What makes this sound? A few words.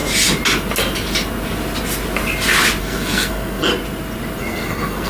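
controller buttons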